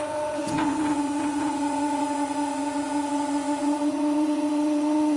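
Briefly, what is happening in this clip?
Hydraulic press running with a steady hum while a chrome-plated lever tap is crushed.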